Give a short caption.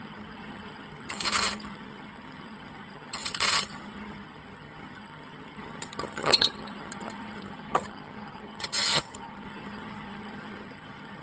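Scattered clinks of hand tools and a few short bursts of a power tool against sheet metal, over a steady low hum.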